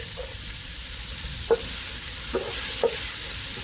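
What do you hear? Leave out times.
A quiet stretch with a few scattered clicks.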